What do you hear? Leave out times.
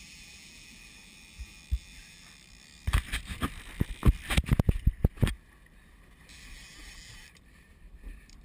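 Wind gusting over the microphone and water washing around a small boat at sea, coming and going.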